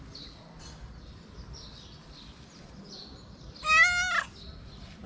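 A domestic cat giving one loud meow about four seconds in, rising and then falling in pitch: a stray cat's begging call for food.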